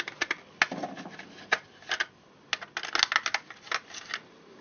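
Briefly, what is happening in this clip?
Irregular clicks and clatter of a 1:24 scale model Audi R8 being handled and taken apart by hand: small metal and plastic parts knocking together and being set down on the table.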